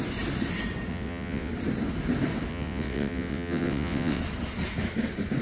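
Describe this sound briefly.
Freight train cars rolling past, their wheels clicking over the rail joints in a continuous repeating rhythm.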